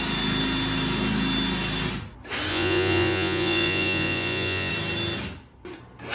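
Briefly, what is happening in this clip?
Cordless drill pre-drilling pilot holes through a wooden door jamb, running at a steady speed.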